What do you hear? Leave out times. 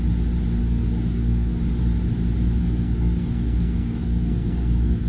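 CO2 laser engraving machine running through an engraving job on stainless steel, giving a steady low hum with no change in pitch or level.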